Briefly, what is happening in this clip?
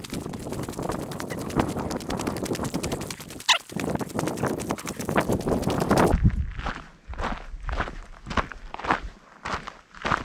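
A hiker's footsteps crunching on a loose gravel trail at a steady walking pace.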